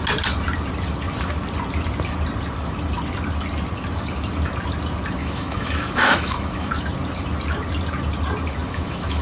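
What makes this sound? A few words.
hammer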